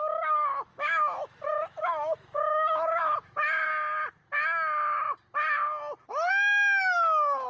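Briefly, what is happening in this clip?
A man's voice imitating a tomcat and a female cat mating: a string of short yowls and wails.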